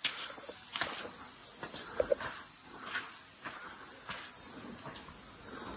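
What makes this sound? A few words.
insects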